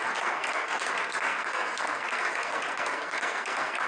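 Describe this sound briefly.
Audience applauding after the final piece.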